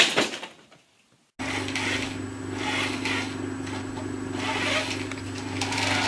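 A cardboard box and paper crash and rustle as a cat leaps onto them, fading out within the first second. After a short gap there is a steady low hum with hiss.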